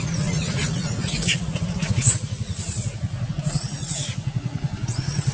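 Young long-tailed macaque squealing: about five short, very high-pitched squeaks that each rise and fall in pitch, with a low steady hum underneath.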